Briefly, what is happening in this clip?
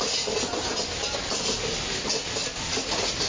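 Mutton sizzling in a steel karahi wok over a gas burner, with a metal ladle scraping and knocking against the wok in a rapid, uneven clatter. Under it runs the steady rush of the high gas flame.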